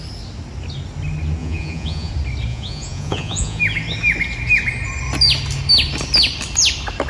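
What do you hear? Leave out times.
Small birds chirping repeatedly in short, high calls over a low, steady background rumble.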